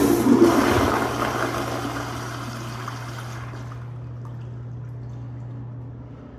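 2022 American Standard Cadet pressure-assist toilet flushing: an abrupt, loud rush of water that lasts about four seconds, then eases to a quieter steady flow of water.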